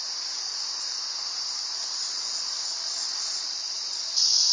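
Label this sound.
insects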